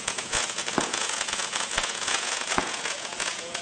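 Fireworks going off: dense crackling, with a few sharp bangs about half a second, two seconds and nearly three seconds in.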